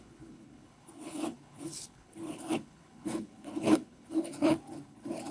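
Felt-tip marker writing on a paper card: a quick run of short, quiet pen strokes, beginning about half a second in.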